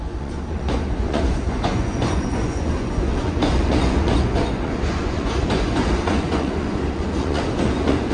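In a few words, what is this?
subway train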